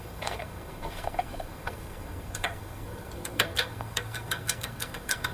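Light metal clicking from the throttle and governor linkage of a stopped Kohler MV18 twin engine being worked by hand: a few scattered clicks, then a quick run of about five clicks a second in the last two seconds. The linkage has lost a spring, which let the engine rev out.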